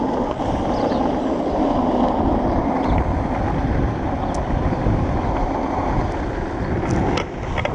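Longboard's large soft urethane wheels rolling over rough asphalt: a steady, loud road rumble, with a few light clicks and a brief drop in level near the end.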